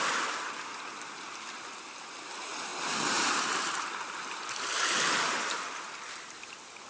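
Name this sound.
ocean waves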